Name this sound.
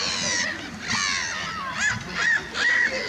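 waterbirds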